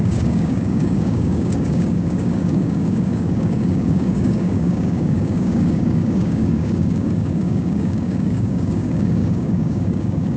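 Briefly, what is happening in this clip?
Jet airliner's engines at takeoff thrust heard from inside the passenger cabin: a steady low rumble through the takeoff roll and into the climb.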